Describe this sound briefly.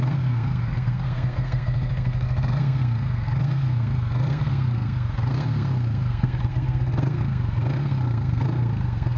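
Yamaha Sniper 155R's single-cylinder engine running through an UMA back-pressure aftermarket muffler.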